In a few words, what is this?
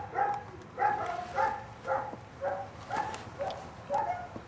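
duck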